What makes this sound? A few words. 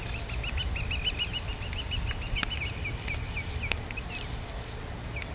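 bird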